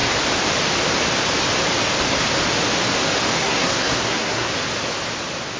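Small garden waterfall splashing over rock, a steady rushing hiss that fades out over the last second or so.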